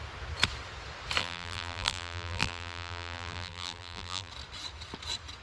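Axe chopping into the trunk of a fallen conifer: four sharp strikes about two-thirds of a second apart, then lighter clicks and rustling as the branches are handled.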